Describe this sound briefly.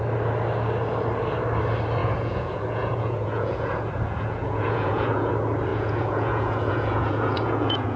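Turbine engine of a Hispano Aviation Bull radio-controlled jet in flight overhead: a steady jet rush that slowly grows louder.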